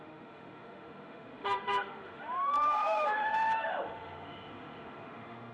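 A passing car's horn gives two quick honks, answered at once by several protesters whooping and cheering for about a second and a half, over steady street traffic.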